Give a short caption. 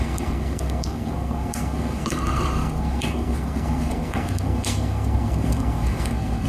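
Small, sharp clicks and taps as a plastic pry tool and fingertips press a flex-cable connector onto a smartphone's circuit board. There are a few short scratchy rustles of handling.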